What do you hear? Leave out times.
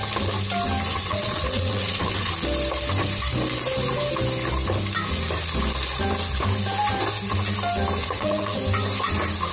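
Garlic sautéing in hot oil in a pan: a steady sizzle, with the utensil scraping and tapping against the pan as it is stirred.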